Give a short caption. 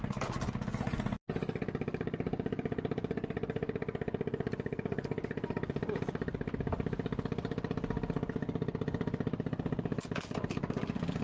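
A steady engine drone.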